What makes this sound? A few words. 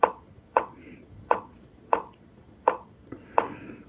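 chess app sound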